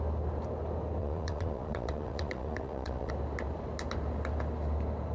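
Woodpecker pecking at the bark of a conifer trunk: about a dozen sharp, irregularly spaced taps over some three seconds, starting about a second in, over a low steady hum.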